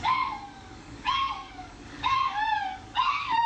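A schnauzer crying out over and over, five yelping cries about a second apart, each dropping in pitch. It is the frantic, distressed crying of a dog in a cage dryer, sounding as if it is being murdered.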